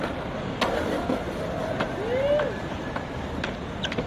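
Skateboard on a concrete ledge and pavement: wheels rolling, with sharp clacks of the board striking. One clack comes at the start, a louder one just under a second in, and lighter ones later.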